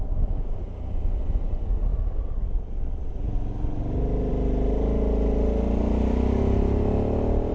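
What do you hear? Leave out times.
Touring motorcycle engine accelerating under a steady low rumble of riding noise.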